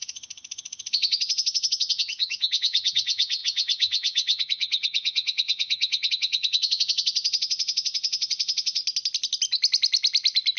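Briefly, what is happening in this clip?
Fischer's lovebird singing its long 'ngekek' chatter: a continuous stream of rapid, shrill, evenly repeated notes.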